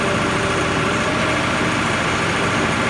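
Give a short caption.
Tractor engine running steadily.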